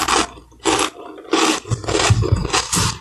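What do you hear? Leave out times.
Crunching and chewing of buttered toast.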